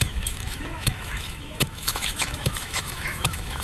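A metal digging bar struck down into hard, clod-filled earth, breaking up the soil of a pit. It lands five times, as sharp thuds about one every 0.8 seconds.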